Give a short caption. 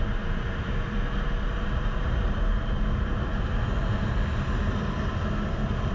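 Heavy wind noise buffeting the microphone at track speed on a Yamaha MT-09, with the bike's inline three-cylinder engine faintly underneath, its pitch drifting as the rider works the throttle.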